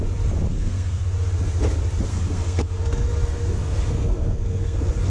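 Wind buffeting the microphone, with bow spray and waves rushing past, as a small open fishing boat runs at speed through rough, choppy sea. A steady low drone sits underneath.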